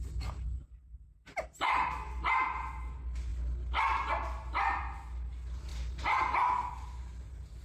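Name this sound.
dog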